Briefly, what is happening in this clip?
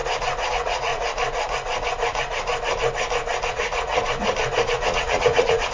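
A steel plane blade in a roller honing guide is rubbed rapidly back and forth on a coarse diamond sharpening plate, grinding the bevel flat to take out the slight hollow left by a Tormek wheel. It opens with a couple of sharp clicks.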